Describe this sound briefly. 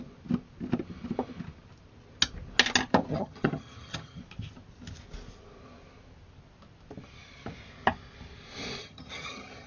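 Hands and a screwdriver working on the water pump's hose fittings inside a wooden compartment: a long run of irregular knocks, clicks and rubbing, with a low steady hum under it for most of the first two-thirds.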